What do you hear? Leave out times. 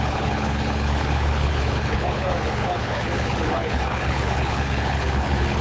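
Farm tractor's diesel engine running hard under load as it pulls a weight-transfer sled, loud and steady, its pitch shifting now and then.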